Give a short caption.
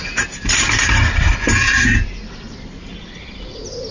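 Pliers and a screwdriver clicking, knocking and scraping on the rusty metal of a Harper Beatrice 33 boiling stove as it is dismantled.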